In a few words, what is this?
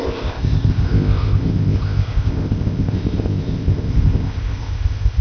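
RC airplane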